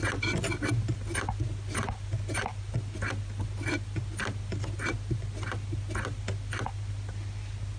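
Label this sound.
head drum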